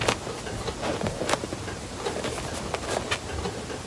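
Foam squishy toy shaped like a popcorn bucket being squeezed in the hands: faint soft rustling of the foam with a few sharp ticks.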